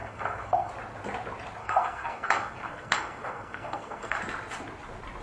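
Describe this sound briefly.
Dogs eating from stainless steel bowls: irregular wet slurping and crunching.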